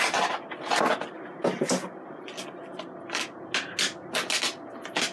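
Paper and cardboard packaging of a dry breading mix rustling as breading is shaken out into a stainless steel bowl: a run of short, irregular rustles.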